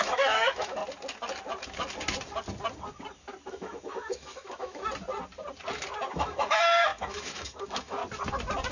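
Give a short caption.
Chickens clucking.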